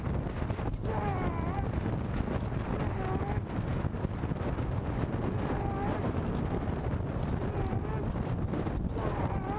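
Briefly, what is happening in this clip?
Wind rushing steadily over the microphone of a camera on a horse-drawn chuckwagon at full gallop, with the deep rumble of the running team and wagon underneath.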